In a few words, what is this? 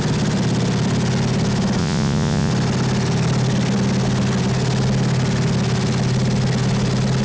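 outboard motor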